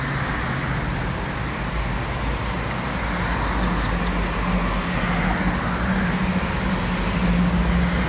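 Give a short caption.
Steady road traffic noise with a low rumble.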